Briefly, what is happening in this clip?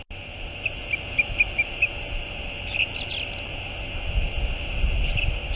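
Small birds chirping in quick runs of short, high notes over a steady outdoor rumble of wind and sea.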